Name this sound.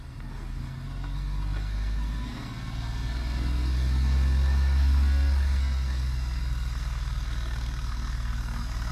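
aircraft engine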